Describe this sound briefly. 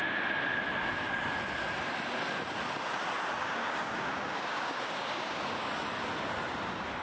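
Steady jet engine noise of airliners. A widebody jet rolls out on the runway just after touchdown.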